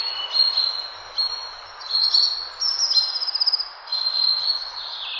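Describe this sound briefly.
Songbirds chirping and singing in repeated high, warbling phrases over a steady soft hiss.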